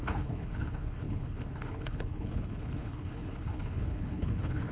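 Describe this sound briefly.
Riding noise picked up by a handlebar-mounted camera on a moving bicycle: a steady low rumble of wind and tyres, with a few sharp clicks and rattles.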